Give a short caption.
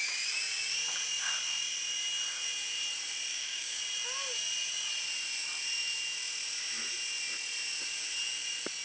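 Small coaxial RC toy helicopter's electric motors and rotors whining steadily at a high pitch.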